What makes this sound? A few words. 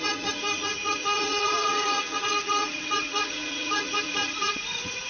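car horn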